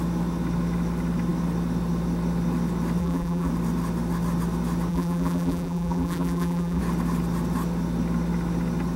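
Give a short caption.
A steady low machine hum.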